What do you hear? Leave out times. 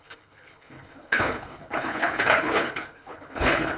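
Water from a kitchen pre-rinse spray tap running in stretches onto plates in a stainless steel sink. Ceramic plates clatter and knock against each other and the steel as they are scrubbed.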